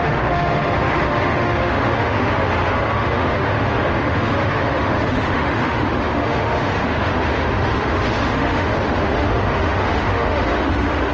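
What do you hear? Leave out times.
Florida East Coast freight train rolling past at speed: a steady loud rumble and clatter of wheels on the rails.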